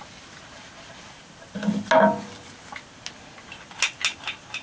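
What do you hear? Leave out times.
Light metal clinks, taps and scrapes of hand work on a Yamaha SRX600 engine as its cylinder is fitted down over the piston.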